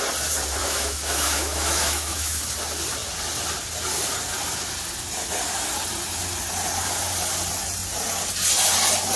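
High-pressure water jet hissing against a car's wheel, lower body and the wet ground, over the steady hum of an old three-piston pressure-washer pump running non-stop. The spray grows louder about eight and a half seconds in.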